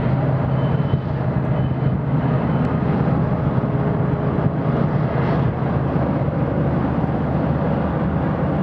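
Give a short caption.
Union Pacific double-stack container train passing.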